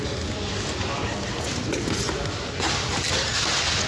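Supermarket aisle background with faint voices, a single click about two seconds in, and a short rustle near the end as a plastic-coated pencil case is taken from the shelf.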